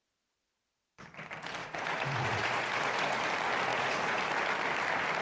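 Audience applauding: the clapping starts about half a second in, builds quickly and then holds steady.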